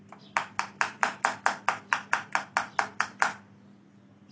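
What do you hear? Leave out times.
Metal spoon stirring and beating besan batter in a bowl, clinking against the bowl in sharp strokes.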